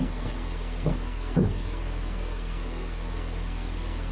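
Two knocks of wooden workpieces being handled, a faint one about a second in and a stronger one half a second later, over a steady low hum.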